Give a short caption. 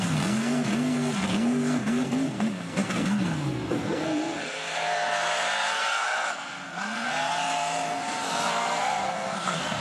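Mega truck engines at full throttle, revving up and down in quick swings, one swing after another.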